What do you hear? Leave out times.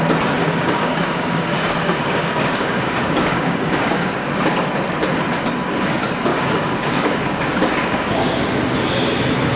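Railway locomotives in a station.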